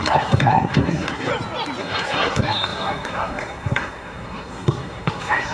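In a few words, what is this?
voices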